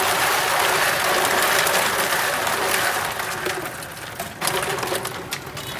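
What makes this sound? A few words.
pouring liquid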